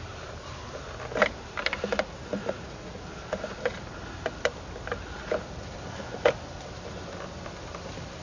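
Scattered light plastic clicks and taps from a Chevy Traverse tail light assembly and its bulb socket and wiring being handled, a small run of them about one and a half seconds in, over a faint steady background.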